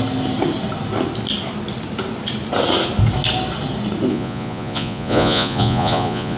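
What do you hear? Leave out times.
Close-miked eating by hand: wet squishing of rice in its starch water between the fingers, rice water dripping back into a metal plate, and chewing of rice and small fish curry, in irregular short bursts.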